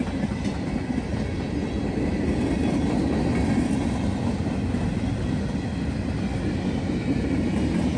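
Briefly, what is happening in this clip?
Freight cars of a long freight train rolling past close by: a steady, loud rumble of steel wheels on the rails, with a dense run of small clicks from the wheels passing over the track.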